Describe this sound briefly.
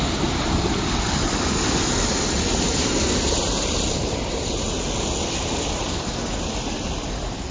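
Rushing water of a shallow mountain stream pouring over a small stone weir.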